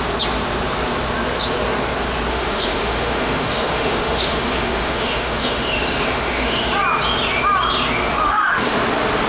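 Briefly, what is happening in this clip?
Bees buzzing steadily among the blooming wisteria.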